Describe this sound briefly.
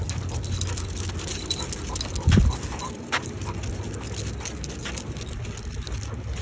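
Two basset hounds walking on leashes along a concrete sidewalk: many light clicks and jingles of harness hardware and paws, over a low rumble on the microphone.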